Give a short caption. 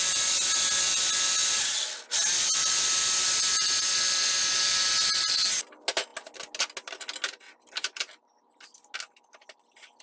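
Corded jigsaw cross-cutting a 2x4 against a speed square.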